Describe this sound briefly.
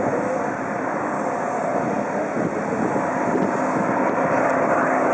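Propeller aircraft engines droning steadily during an aerobatic display, the sound slowly growing louder.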